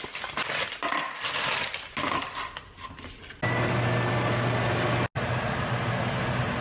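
Kitchen handling: a string of sharp clicks and knocks from doors and packaging. About three and a half seconds in, a microwave oven gives a short beep and starts running with a steady hum. After an abrupt cut, a different steady background noise continues.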